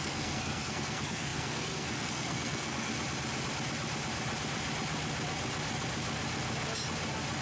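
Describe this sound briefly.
Sawmill band saw running steadily while sawing a teak log: a constant low machine hum under a loud hiss.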